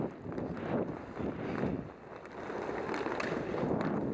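Inline skate wheels rolling and scraping across a roller hockey rink floor, with one sharp clack about three and a half seconds in.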